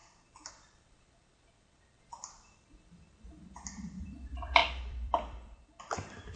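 Computer mouse button clicks, about eight faint, sharp clicks at irregular intervals, some in quick pairs. A low rumble sounds under them for a couple of seconds around the middle.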